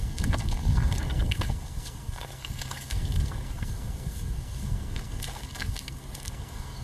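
Wind buffeting the microphone in a steady low rumble, with scattered small splashes and squelches of hands groping in shallow muddy water.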